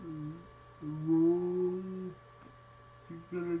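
A man's voice giving a short closed-mouth "mm", then a held, level hum of a little over a second, over a faint steady electrical hum; he starts to speak near the end.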